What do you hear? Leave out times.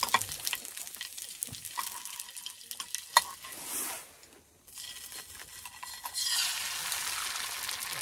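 Food sizzling in a pan.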